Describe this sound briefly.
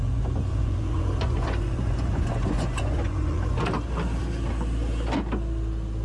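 Diesel engine of a JCB 3DX backhoe loader running steadily while it loads mud, with scattered knocks and clanks throughout.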